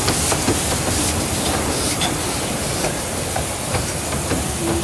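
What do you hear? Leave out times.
Small narrow-gauge steam locomotive hissing steam, with the running of the train on the rails and a few sharp clicks.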